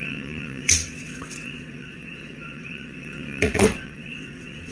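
Pliers' cutting jaws snipping thin nickel-titanium leader wire to trim the tag end of a loop knot. There is a sharp click about a second in and a louder double click just before four seconds, over a steady low hum.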